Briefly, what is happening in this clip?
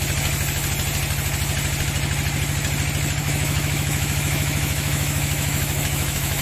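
Large band sawmill running: its drive engine and band blade give a loud, steady hum.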